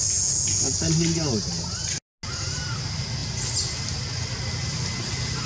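People's voices talking in the background over a steady high-pitched hiss, with a few short chirping calls. The sound cuts out completely for a moment about two seconds in.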